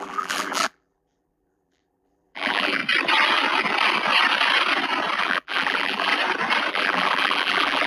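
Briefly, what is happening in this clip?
Household furniture and objects rattling and a room creaking as it shakes in a strong earthquake: a dense, scraping clatter.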